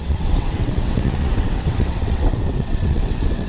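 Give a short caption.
Riding a Honda Beat scooter in street traffic: a steady, heavy wind rumble on the camera microphone over the scooter's running engine and the surrounding traffic.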